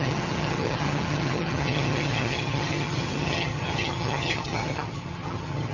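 Sliced Brussels sprouts sizzling in a sauté pan over a gas burner, with a few short metal clatters midway as the pan is tossed, over a steady low hum.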